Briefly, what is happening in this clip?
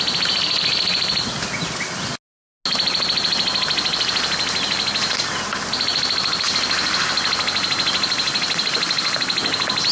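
Outdoor ambience of small birds chirping in short, quick calls.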